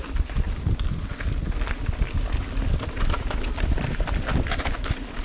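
Mountain bike riding fast down a loose dirt trail: a continuous low rumble of tyres over dirt and roots, with frequent rattles and clatters from the bike over the rough ground.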